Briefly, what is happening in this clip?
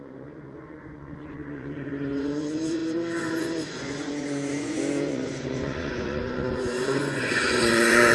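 Rotax 125cc two-stroke kart engines lapping the circuit, their pitch climbing and dropping again and again as the karts accelerate along the straights and back off for corners.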